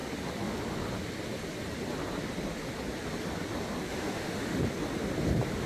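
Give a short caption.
Rough sea surf breaking on the beach, a steady rushing noise, with wind on the microphone.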